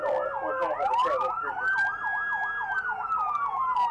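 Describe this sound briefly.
Two police car sirens sounding at once.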